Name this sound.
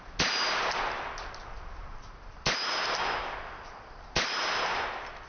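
revolver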